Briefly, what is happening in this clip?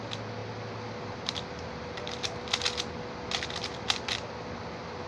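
Plastic clicking of a Lexin stickerless 3x3 speedcube's layers being turned fast by hand in a solve, coming in short clusters of clicks with gaps between, over a faint steady hum.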